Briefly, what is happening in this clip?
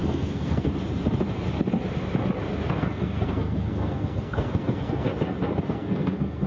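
Rebuilt Bulleid Battle of Britain class steam locomotive 34053 working a passenger train, growing steadily louder as it approaches and passes.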